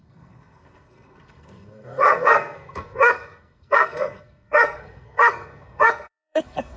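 Two dogs barking aggressively at each other: a run of sharp barks, about one or two every second, starting about two seconds in and breaking off near the end.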